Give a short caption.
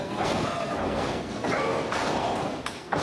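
Several heavy thuds of wrestlers' bodies hitting the raised wrestling ring's canvas, over voices shouting in an echoing hall.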